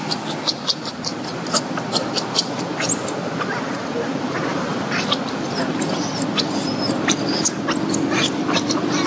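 High-pitched animal squeaks and chirps: a quick run of about a dozen short ones, roughly four a second, then a rising squeak and, after a pause, a series of longer arching squeals.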